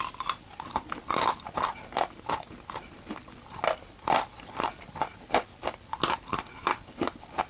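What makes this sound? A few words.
chalk chewing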